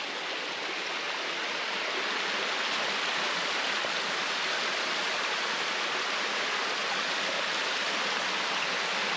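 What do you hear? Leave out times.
Running water of a small mountain stream rushing over rocks.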